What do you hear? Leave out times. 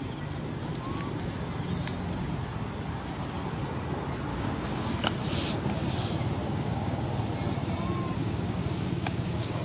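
A steady high-pitched insect drone over a low background hiss.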